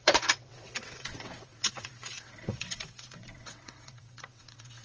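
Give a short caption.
Clear acrylic cutting plates and a thin metal etched die clicking and clattering as they are stacked, fed through a die-cutting machine and taken apart again.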